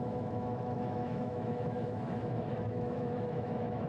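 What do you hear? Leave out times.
Racing outboard hydroplane engine running flat out on the water, holding a steady, unchanging engine note.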